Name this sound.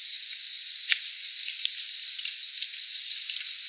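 footsteps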